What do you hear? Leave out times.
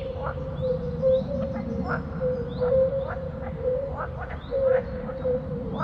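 A steady chorus of frogs calling, a continuous pulsing drone at one pitch.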